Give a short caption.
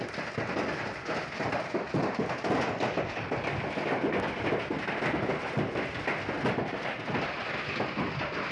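Heavy hailstorm: hailstones and rain pelt the ground and vegetation in a loud, dense, unbroken clatter of countless small impacts.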